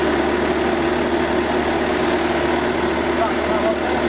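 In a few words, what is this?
engine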